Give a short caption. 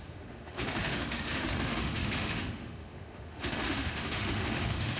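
Freight train cars rolling past on the rails, mostly long autorack cars, giving a loud rumble and wheel rattle.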